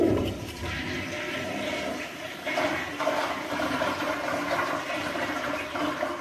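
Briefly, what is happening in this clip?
A 1960s Kohler Welland toilet flushing through its chrome flushometer valve.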